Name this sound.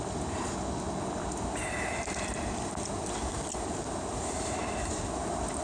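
footsteps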